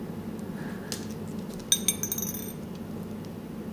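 A single light metallic clink about two seconds in that rings briefly, with a fainter click a second earlier, as a small metal tool and a slot car chassis are handled on a workbench. Under it, a low steady room hum.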